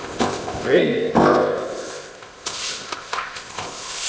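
Thuds and shuffling of bare feet and a body on a padded training mat during an aikido throw, with a voice heard briefly; the loudest sound comes about one and a half seconds in.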